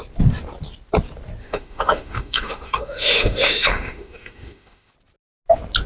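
A person chewing food close to the microphone: quick, irregular wet mouth clicks and smacks. The sound breaks off into dead silence for about a second near the end.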